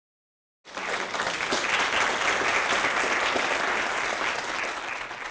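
Audience applauding. It starts suddenly about half a second in and tapers off near the end.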